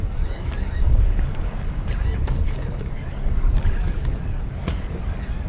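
Strong wind buffeting the microphone in a steady low rumble, with birds giving short high calls several times.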